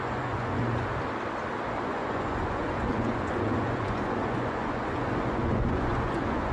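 Steady rushing outdoor noise, even and unbroken, with no bird call standing out.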